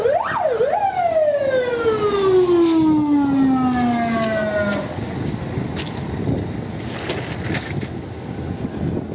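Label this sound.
siren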